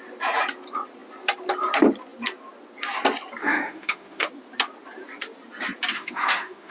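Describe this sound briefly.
Click-type torque wrench ratcheting and clicking as HEMI V8 cylinder-head bolts are brought to 15 foot-pounds: irregular sharp clicks and short ratchet rasps, with metal clinks of the socket.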